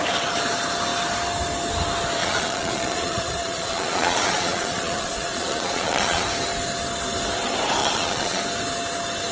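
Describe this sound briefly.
Carpet extractor's suction motor running with a steady whine while its wand draws water out of a shag rug.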